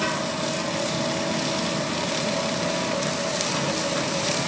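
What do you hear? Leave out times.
Ropa EuroTiger self-propelled beet harvester at work lifting fodder beet: its diesel engine and lifting and cleaning machinery run as a steady drone with a constant mid-pitched whine, growing louder as the machine draws closer.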